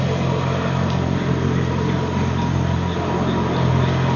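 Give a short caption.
Steady low hum of an engine running without change in speed.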